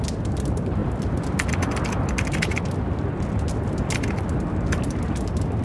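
Erupting volcano: a steady deep rumble from the lava field, with a few sharp crackles about one and a half seconds in and again around three and a half to four and a half seconds in.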